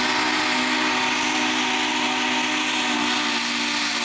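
Union Pacific 844's steam whistle sounding one long blast: a steady chord of several tones with a rush of steam hiss over it.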